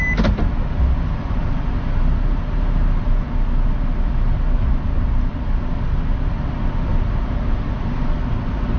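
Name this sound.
car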